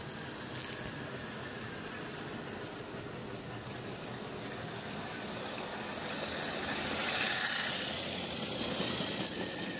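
Model train running on its track: a Hornby BR Class 4F 0-6-0 locomotive's motor and the wheels of its coal wagons rolling over the rails. It grows louder as the train passes close, loudest about seven seconds in, then dies away.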